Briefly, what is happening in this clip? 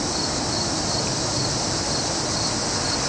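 Evening insect chorus of crickets.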